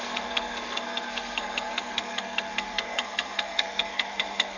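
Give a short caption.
Automatic paper drill-binder (KTM Robo Drill) running its binding cycle as the hot plastic rivet tube is applied.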